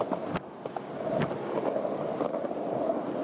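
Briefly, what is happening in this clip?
Several skateboards rolling over concrete pavement, a continuous gritty wheel rumble broken by frequent sharp clicks and knocks.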